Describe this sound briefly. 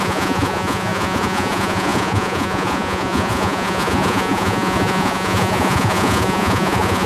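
Rough Sea of Japan surf breaking over and around rocks on a rocky shore: a continuous churning wash of whitewater that slowly swells and eases as the sets come in.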